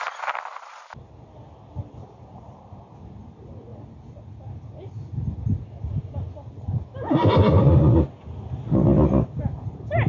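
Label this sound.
horse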